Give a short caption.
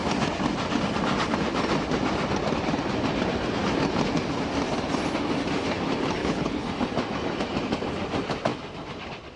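Steam locomotive 5910 and its train of wooden passenger carriages rolling past close by.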